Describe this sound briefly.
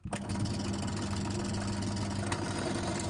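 Light clicks and knocks of a marker and a glass bottle being handled.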